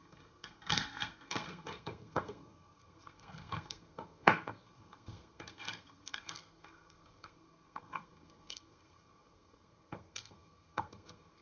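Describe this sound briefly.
K'nex plastic rods and connectors clicking and snapping together as pieces are pushed into place by hand: faint scattered clicks.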